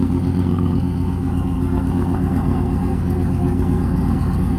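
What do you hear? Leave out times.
Cold start of a GM pickup's LS V8 with a BTR Stage 2 truck cam, AFM/DOD delete, long-tube headers and a catless Carven R muffler.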